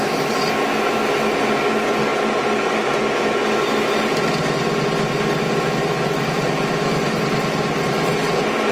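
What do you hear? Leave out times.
Old metal lathe running steadily as it rough-turns a small metal part down in diameter, its motor and gearing giving a steady mechanical whine.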